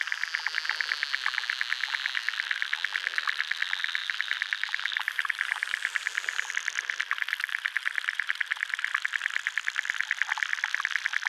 Tauragnai, Lithuania, lake Labe underwater
Hydrophones in lake Labe.
Utenos apskritis, Lietuva, 15 August 2021